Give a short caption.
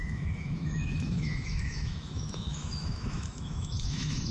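Woodland birds singing, many short whistled phrases overlapping one another, over a low steady rumble.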